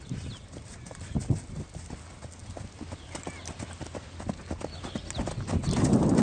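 Hoofbeats of young horses cantering and galloping loose over dirt ground: an irregular run of dull thuds, louder for a moment near the end as the horses pass close.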